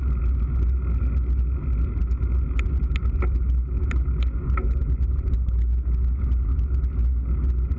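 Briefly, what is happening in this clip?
Mountain bike ridden fast over a bumpy dirt singletrack, heard through a bike-mounted GoPro: a steady heavy rumble of wind and tyres on the ground, with scattered rattles and clicks from the bike over bumps.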